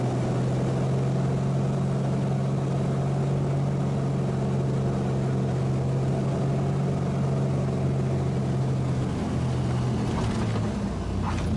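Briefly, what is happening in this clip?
A Helio Courier's Lycoming GO-480 geared six-cylinder engine and propeller droning steadily, heard from inside the cabin.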